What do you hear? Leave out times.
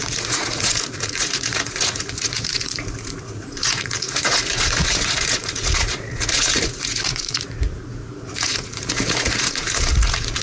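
Fabric and sewing trim being handled and rearranged on a table: rustling and crinkling in spells, with a few soft knocks.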